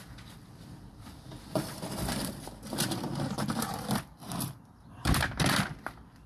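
Scattered clattering and knocking, with two sharp knocks close together about five seconds in.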